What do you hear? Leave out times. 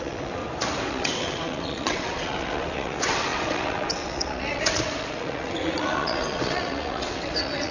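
Badminton rally: sharp racket-on-shuttlecock hits at irregular intervals, with a few shoe squeaks on the court floor, over the background chatter of a large echoing hall.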